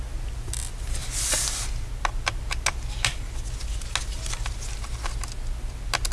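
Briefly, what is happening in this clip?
Irregular small clicks and taps of a screwdriver and screws on a laptop's plastic back plate as its Phillips screws are taken out.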